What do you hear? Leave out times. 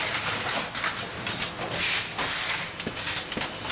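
Tin can tray wrap-around case packer running: continuous mechanical clatter and clicking of the line handling metal tins.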